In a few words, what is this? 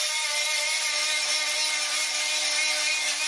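oscillating multi-tool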